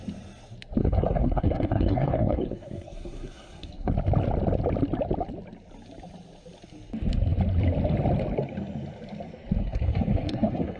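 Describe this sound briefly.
A diver's scuba regulator heard underwater, exhaust bubbles gurgling out in a burst with each breath.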